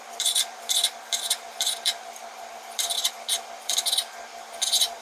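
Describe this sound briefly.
Kitchen knife slicing a thawed chicken breast on a cutting board, each cut ending in a short crisp tap of the blade on the board.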